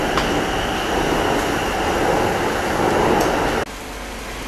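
Cabin noise of an MRT Blue Line metro car in motion: a steady rumble and hiss that grows a little louder, then drops suddenly about four seconds in to the quieter, even hum of the train standing at a station with its doors open.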